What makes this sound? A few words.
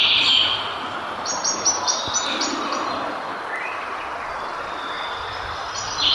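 bird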